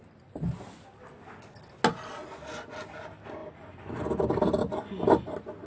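Scissors cutting through printed dress fabric on a wooden table: a sharp knock about two seconds in, then a quick run of crunching snips over the last couple of seconds.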